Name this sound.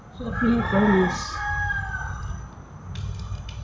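rooster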